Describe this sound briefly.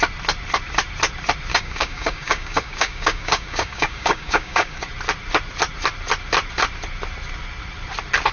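A tarot deck being shuffled by hand.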